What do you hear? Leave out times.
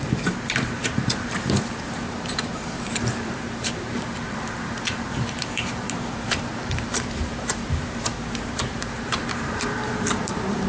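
Clear putty being stretched and squished by hand, giving many irregular sticky clicks and crackling pops.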